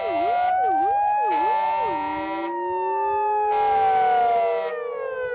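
Several fire engines' sirens sounding together: a fast yelping siren and slow rising-and-falling wails overlapping. Steady blaring tones cut in three times, each about a second long.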